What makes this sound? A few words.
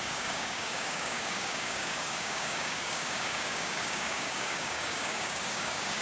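noise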